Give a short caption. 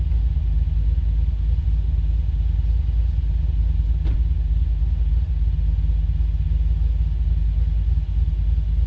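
Steady low rumble of a vehicle driving at an even speed.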